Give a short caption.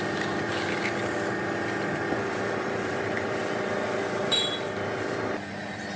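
A workshop power tool running steadily with a whine, with the rasping and scraping of a tool working metal and scattered small clicks.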